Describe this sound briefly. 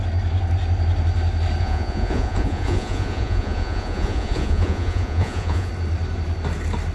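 A freight train carrying steel coils approaches and passes.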